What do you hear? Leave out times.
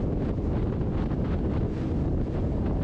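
Steady, loud wind noise buffeting the microphone of a motorcycle rider at highway speed, drowning out most other sound.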